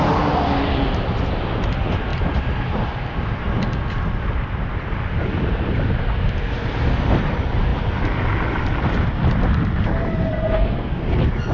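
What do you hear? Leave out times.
Wind buffeting a bicycle-mounted action camera as it rides along, over steady road rumble with scattered rattles and clicks.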